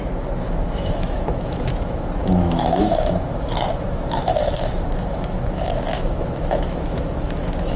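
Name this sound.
chewing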